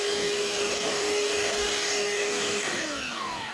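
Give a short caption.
RIDGID 18-volt compact hand vacuum (R860902) with its floor nozzle running: a steady motor whine over rushing air.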